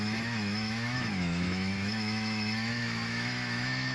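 Two-man petrol earth auger's small engine running under load as the bit bores into the soil. Its pitch wavers and sags about a second in, then recovers as the auger digs on.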